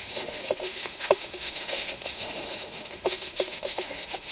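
Light clicks and a few brief metallic clinks as gloved hands handle the gears and small parts inside an open ATV transaxle case, with soft rustling between them.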